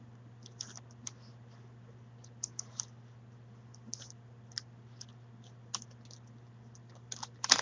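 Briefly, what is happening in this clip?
Rubik's cube being twisted with bare feet: scattered, irregular plastic clicks of the layers turning.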